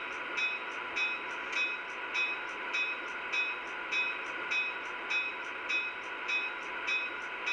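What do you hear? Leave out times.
MTH DCS sound system in an HO-scale Milwaukee Road Little Joe E20 electric locomotive model, through its small onboard speaker.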